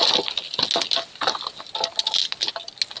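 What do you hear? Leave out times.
Dry twig kindling crackling and snapping as it catches fire, in irregular sharp pops.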